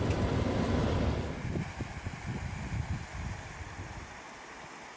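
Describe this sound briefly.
Camper van driving on a gravel road, heard from inside the cab.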